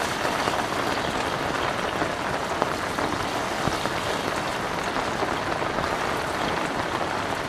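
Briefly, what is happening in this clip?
Heavy rain falling steadily.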